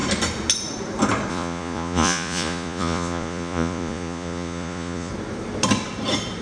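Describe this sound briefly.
Steel press-tool pieces of a trailing-arm bush press kit clinking and knocking against each other and the rear trailing arm as they are fitted by hand: scattered, irregular metallic knocks over a steady low hum.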